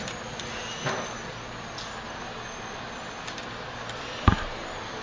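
Steady background hum with a faint click about half a second in and one sharp knock about four seconds in, the loudest thing heard.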